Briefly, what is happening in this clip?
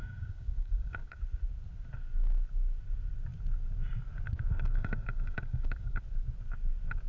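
Skis hissing and scraping through snow while wind buffets a body-worn action camera's microphone, with frequent small clicks and knocks and a faint steady high whine throughout.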